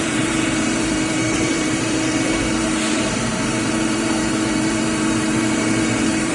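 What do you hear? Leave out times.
Steady machine-shop noise from CNC lathes and an industrial robot cell running.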